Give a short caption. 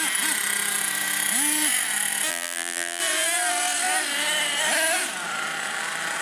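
Radio-controlled monster trucks driving on asphalt, their motors revving up and down over and over.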